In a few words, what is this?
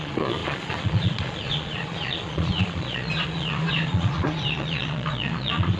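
birds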